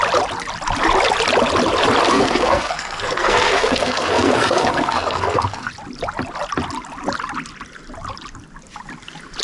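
Kayak paddle strokes splashing and swishing through the water, swelling about every two seconds, then growing quieter about halfway through with a single louder splash near the end.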